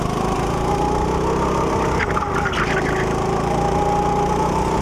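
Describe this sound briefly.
Go-kart's small engine running at speed, heard from the driver's seat, its pitch easing and rising a little as the kart goes through the corners.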